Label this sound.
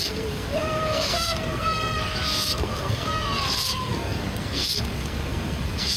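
fly line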